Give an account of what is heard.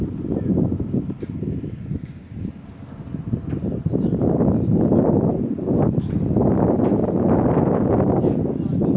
Soundscapes > Urban
7 févr., 11.00 port
harbour and boat and sea songs
boat, harbour, marina